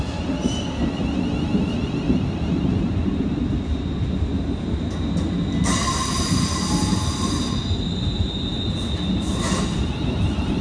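Class 350 Desiro electric multiple unit pulling out past the platform, with a steady rumble of wheels on rail and a thin high electric motor whine. About five and a half seconds in there is a loud high-pitched squeal for a couple of seconds, and a few short knocks near the end.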